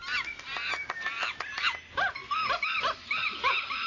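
Monkeys calling: a rapid run of short, high, arching squeaks and chirps, several overlapping at once.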